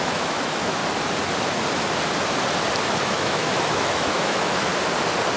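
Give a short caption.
Icy mountain river rushing over rocks: a steady, loud rush of flowing water.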